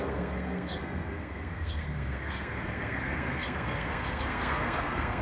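Steady outdoor background noise: a low rumble with a hiss above it, with a few faint, short high chirps scattered through.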